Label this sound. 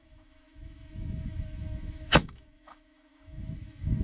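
revolver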